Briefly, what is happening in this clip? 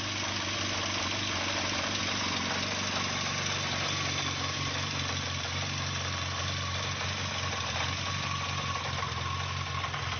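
Yamaha XJ600S Diversion's air-cooled inline-four engine idling steadily.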